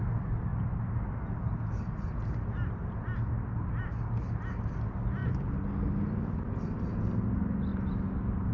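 Birds giving short harsh calls in repeated groups, over a steady low hum, with one sharp click just after the start.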